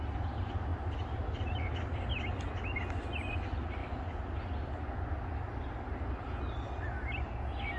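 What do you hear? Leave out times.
Birds chirping and calling in short scattered notes over a steady low rumble.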